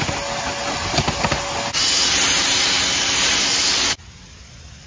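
A cleaning wand worked over a carpet floor mat, with scraping clicks over a steady machine hum. About two seconds in comes a loud, even spraying hiss that cuts off suddenly just after four seconds, leaving only a faint hiss.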